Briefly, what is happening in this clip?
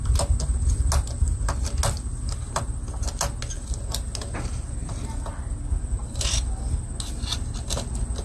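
Scattered, irregular metallic clicks and ticks from a bar-mounted chainsaw sharpening jig and the saw chain as the jig's knobs and crank are handled and set on the bar, over a steady low rumble.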